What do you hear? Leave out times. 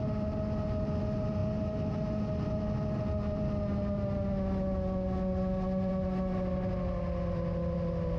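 Seven-inch FPV quadcopter's brushless motors and propellers whining at a steady cruising throttle, heard from the onboard camera along with a rush of wind.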